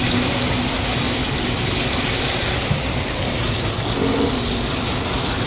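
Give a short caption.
Water showering from the rose of a metal watering can onto soil and squash leaves: a steady spattering hiss.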